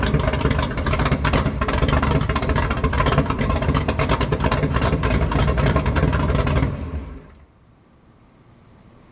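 Ford 351 Windsor V8 running steadily through open exhaust cut-outs, then shut off about seven seconds in, the sound dying away within a second.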